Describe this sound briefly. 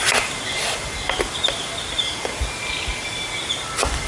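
Meat cleaver chopping a tomato on a wooden cutting board.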